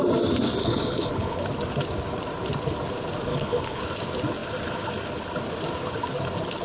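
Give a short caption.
Scuba diver breathing through a regulator.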